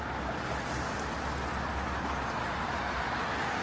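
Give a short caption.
Steady road traffic noise, the rush of passing cars.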